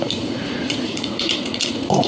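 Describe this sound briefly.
Mustard seeds and urad dal crackling in hot oil in a stainless steel pot: scattered sharp pops at irregular intervals over a faint sizzle. This is the spluttering of a tempering, the sign that the seeds have hit hot enough oil.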